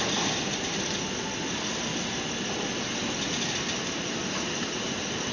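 Steady rumble of a passenger train's coaches moving slowly alongside a station platform.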